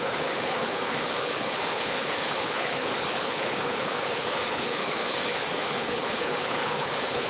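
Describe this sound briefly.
Steady rushing background noise with a faint steady hum underneath.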